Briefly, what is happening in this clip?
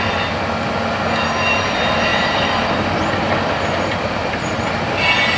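Baldwin diesel switcher locomotive moving slowly with a loaded flatcar: a steady low engine drone under rolling rumble.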